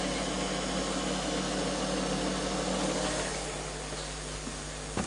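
Small demonstration wind tunnel's fan running steadily with a low hum, dropping a little in level a bit past halfway. A single sharp click near the end.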